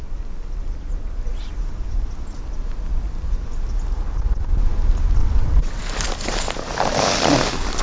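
Wind buffeting the microphone outdoors: a steady low rumble, with a louder rushing hiss over the last two seconds.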